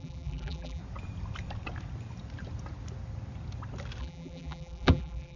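Small knocks and clicks on a bass boat's deck over a steady low rumble, with one sharp thump about five seconds in.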